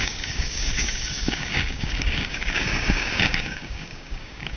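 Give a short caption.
Skis sliding and carving on snow, a hissing scrape that swells and fades with each turn, over a steady low rumble of wind on the camera microphone.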